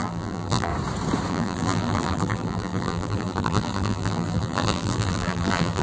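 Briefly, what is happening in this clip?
Caterpillar excavator's diesel engine running steadily while it crushes splintering wood debris.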